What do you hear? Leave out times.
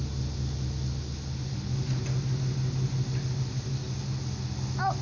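Engine of a vehicle pulling a shed across the ground, running steadily under load.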